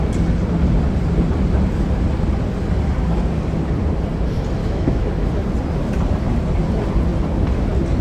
berlin, alexanderplatz: kaufhaus - the city, the country & me: department store
escalator soundwalk
the city, the country & me: may 15, 2010
Berlin, Germany, 15 May 2010, ~15:00